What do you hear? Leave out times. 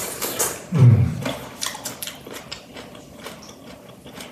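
Metal fork scraping and clinking against a granite-coated pan and a ceramic plate while picking up stir-fried pok choy and sausage. Light taps come scattered through.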